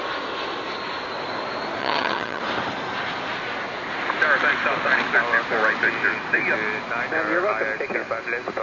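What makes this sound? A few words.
jet airliner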